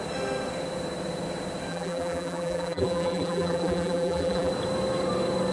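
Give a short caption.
Oil country lathe running with the spindle turning and the carriage under power longitudinal feed: a steady mechanical whine from the geared drive over a hum.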